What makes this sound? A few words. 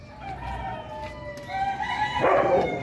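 rooster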